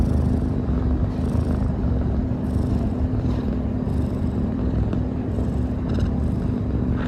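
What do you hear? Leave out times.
Kitten purring steadily and continuously, with a steady low hum underneath.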